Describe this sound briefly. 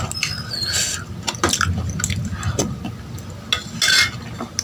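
Eating sounds of idli soaked in sambar: wet chewing and mouth smacks, mixed with light clinks of fingers and a spoon against a stainless steel bowl and plate. Many sharp clicks come at irregular intervals throughout.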